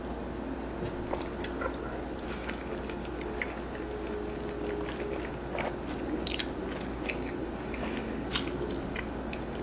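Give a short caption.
Close-miked eating of instant ramen noodles with bacon bits: soft chewing and mouth sounds, with a few sharp clicks scattered through.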